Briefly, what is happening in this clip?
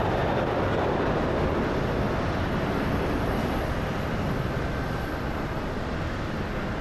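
Jet noise from a Boeing 767-300ER's twin turbofan engines at takeoff power as the airliner rolls down the runway and lifts off. The noise swells and eases in waves, with a faint steady whine, and slowly fades as the plane climbs away.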